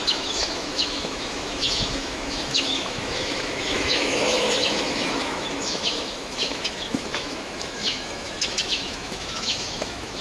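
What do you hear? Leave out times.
Birds chirping faintly in the trees.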